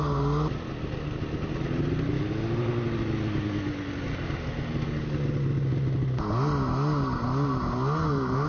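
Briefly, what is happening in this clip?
Two-stroke mountain snowmobile engine running under throttle while riding, its pitch rising and falling as the throttle is worked.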